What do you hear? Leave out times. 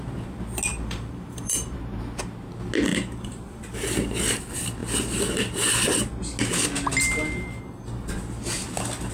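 Wooden spatula stirring shrimp in gravy in a nonstick pan: a few sharp knocks against the pan.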